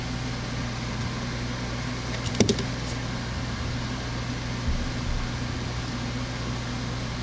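Steady background hum in a workshop, even and unchanging. A short sharp click about two and a half seconds in comes from handling hand crimping pliers as a ring terminal is crimped onto a wire.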